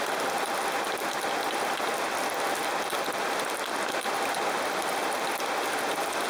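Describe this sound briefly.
Underwater crackle heard through the water over a rocky seabed: a dense, steady patter of tiny clicks and snaps, with a faint thin hum that comes and goes several times.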